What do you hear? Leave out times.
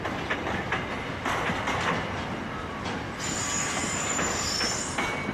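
Long container freight train's wagons rolling slowly past, wheels clicking over the rail joints, with bouts of high-pitched wheel squeal coming and going several times.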